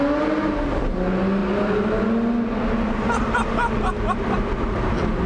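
2020 Lotus Evora GT's supercharged 3.5-litre V6 accelerating. Its pitch rises, drops at a gear change about half a second in, rises again, then settles into a steadier pull. A short cluster of sharp, higher sounds comes about three to four seconds in.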